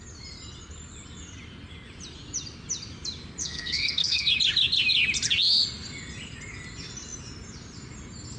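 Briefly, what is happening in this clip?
Birds chirping and trilling in quick high notes over a low steady background noise.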